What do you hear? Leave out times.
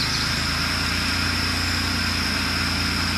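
Outdoor background.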